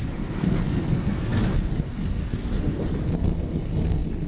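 Long, low rumble of thunder.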